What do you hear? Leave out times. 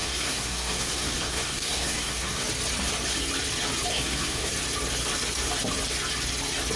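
Kitchen faucet running into a sink while mustard greens are rinsed and rubbed by hand in a basin of water.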